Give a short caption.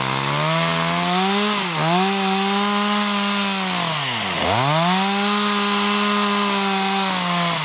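Two-stroke Stihl chainsaw cutting through ice.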